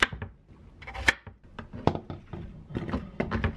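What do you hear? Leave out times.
Kitchen knife cutting an apple into chunks on a wooden cutting board: an irregular run of sharp knocks as the blade goes through the fruit and hits the board.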